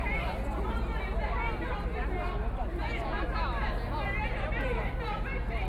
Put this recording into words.
Underworld gang leaders led a group of people, In a rude language against the people involved in the student movement of students